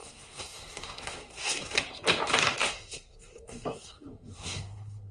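Paper rustling and crinkling as the large pages of a picture book are turned and handled, loudest about one and a half to two and a half seconds in.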